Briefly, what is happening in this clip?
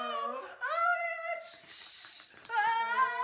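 Two people making mock roller-coaster screams.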